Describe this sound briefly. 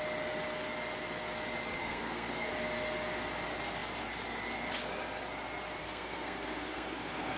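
Shark Navigator upright vacuum running steadily over a shag rug, its motor holding one even tone. Scattered sharp clicks and crunches come through as light hidden debris in the pile is sucked up.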